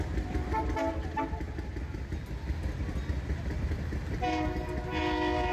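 Railroad speeder's horn: a few short toots about half a second in, then one long, chord-like blast from about four and a half seconds in, over a steady low rumble of the motorcar running along the rails.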